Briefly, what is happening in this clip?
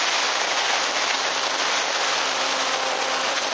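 Steady wind rush over an RC glider's onboard camera in flight.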